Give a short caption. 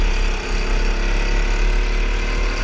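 Go-kart driven around a track, its motor note rising and falling in pitch as it speeds up and slows for the corners, over a heavy low rumble.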